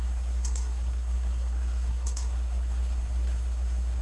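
Computer mouse clicks: two sharp press-and-release clicks about a second and a half apart, then a couple of fainter ticks, over a steady low electrical hum.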